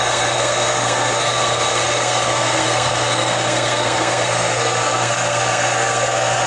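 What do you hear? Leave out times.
Mini lathe running steadily with a constant motor whine while a cutting tool turns down the outside diameter of a metal bar.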